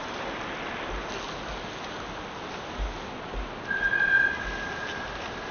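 Steady roar of downtown street traffic, with low thumps about every half second from the walker's steps. About three and a half seconds in, a high squeal rises above it for nearly two seconds.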